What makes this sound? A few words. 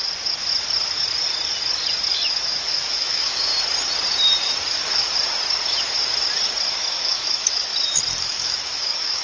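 insects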